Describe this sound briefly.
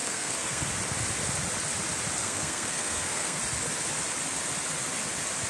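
Small waterfalls cascading over granite ledges into rock pools: a steady rush of falling and flowing water.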